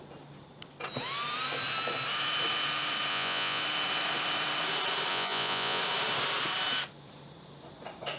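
Handheld electric power tool spinning up with a rising whine about a second in, running steadily at speed for about six seconds, then cutting off suddenly. Light knocks of wood being handled before and after it.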